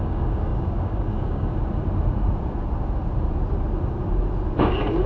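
Steady low rumble of road and engine noise inside a moving car, picked up by a dashcam. About four and a half seconds in come a brief rising tone and a sharp click.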